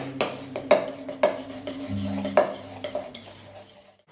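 A knife stirring a mixture in a bowl, the blade clicking against the bowl in quick irregular strokes, over a steady low hum.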